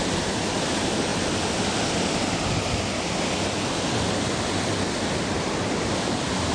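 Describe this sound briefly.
Small creek waterfall pouring over a rock ledge into a pool: a steady, unbroken rush of falling water.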